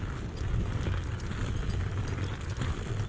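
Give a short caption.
Steady gritty rumble of inline skate wheels rolling over the promenade pavement.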